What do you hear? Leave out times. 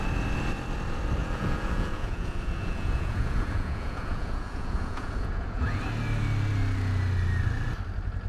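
Kawasaki Z400's parallel-twin engine running under way, mixed with wind and road noise, with a thin high-pitched whine over it. Late on, the whine falls in pitch and the engine note drops as the bike slows.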